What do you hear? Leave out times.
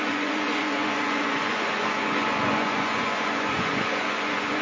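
Grabber truck's engine and hydraulic power running as a steady hum with a few constant tones.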